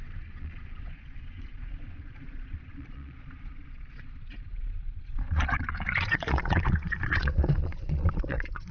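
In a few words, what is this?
water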